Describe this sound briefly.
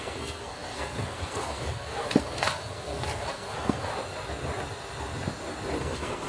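A cloth rubbing and wiping across a refrigerator door, over a steady low rumble, with a few sharp clicks.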